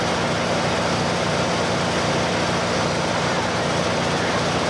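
A steady engine drone with a constant low hum, unchanging in level.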